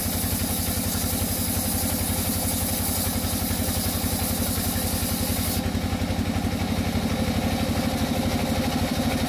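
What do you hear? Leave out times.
Sawmill band saw running steadily, its blade cutting lengthwise through a mango-wood plank.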